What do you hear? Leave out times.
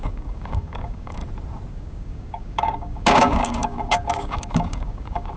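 The weather-balloon probe's payload rattling and knocking as it swings beneath its parachute, picked up by the onboard camera's microphone over a steady low rumble.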